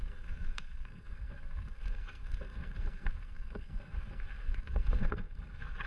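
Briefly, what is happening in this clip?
Mountain bike rolling fast down a rough dirt singletrack: wind buffeting the camera microphone and a steady rumble from the tyres and frame, broken by frequent sharp knocks and rattles as the bike goes over roots and rocks.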